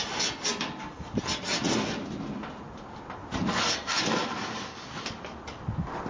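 Galvanised sheet-steel panels of a flat-pack coal bunker scraping and rubbing against each other in irregular strokes as they are slid together by hand. The scraping dies down about five and a half seconds in.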